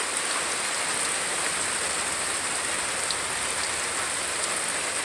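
Steady rain falling: an even hiss with a few faint scattered drop ticks.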